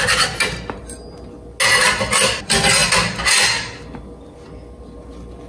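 Scraping on a cast iron griddle in two bursts of quick strokes. First a steel flat turner scrapes under toasted buns to lift them off; then, about one and a half seconds in, the bare griddle is scrubbed with a brush, louder.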